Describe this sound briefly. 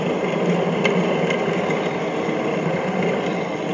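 MN-80 metal lathe running, its chuck spinning while a twist drill fed from the tailstock bores a tap-drill hole into a steel hex bar.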